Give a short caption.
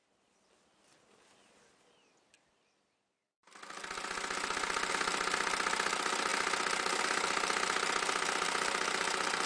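Freshly restored Frister Rossmann Cub 4 electric sewing machine stitching through fabric: a fast, even rattle of needle strokes under the motor's hum.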